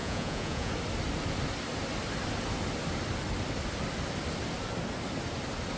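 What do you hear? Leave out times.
Waterfall.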